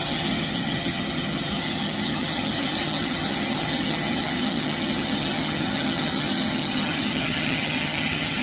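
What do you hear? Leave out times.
Boeing 777-300ER's GE90 jet engines running with a steady, continuous noise that holds at an even level throughout.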